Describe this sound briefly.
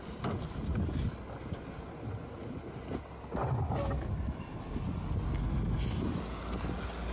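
Mack MR garbage truck's diesel engine idling with a steady low rumble while a trash cart is tipped by hand into the rear-loader hopper, with knocks and the clatter of trash falling.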